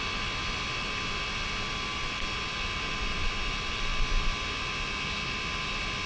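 Steady electrical hum and hiss: several fixed high tones over a light hiss, unchanging throughout, with a few faint low rumbles around the middle.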